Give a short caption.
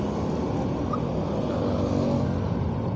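Motorcycle riding at a steady cruising speed: a steady engine note under wind and road noise on the rider's microphone.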